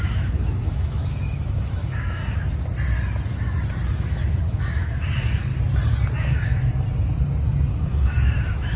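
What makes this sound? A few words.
animal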